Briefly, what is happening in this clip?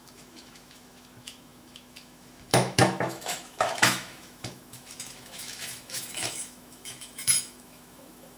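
Light metallic clicks and ticks of a dimple pick and tension tool working the pins of a brass Magnum 7-pin dimple euro cylinder during single-pin picking. Scattered single clicks.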